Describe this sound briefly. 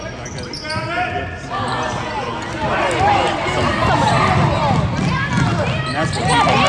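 A basketball bouncing on a hardwood gym floor during play, over spectators talking and shouting in a large hall.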